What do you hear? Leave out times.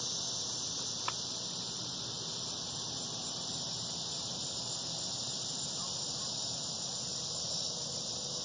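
Steady, high-pitched chorus of insects such as crickets.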